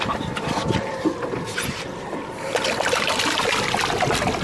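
A school mackerel being taken by the tail and landed on a boat: water trickling and splashing, then a quick run of sharp knocks and slaps from a little past the middle.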